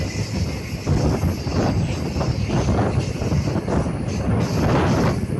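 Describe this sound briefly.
Passenger train running, heard from an open coach door.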